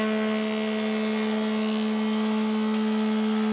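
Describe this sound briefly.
A thickness planer runs with a steady hum, having just spun up to speed.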